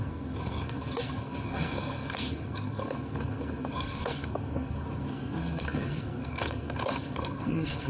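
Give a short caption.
Handling noise of a phone camera being adjusted on its tripod.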